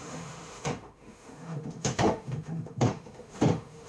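Large corrugated cardboard shipping box being torn open by hand, with four short, sharp ripping sounds starting about a second in, over a steady low hum.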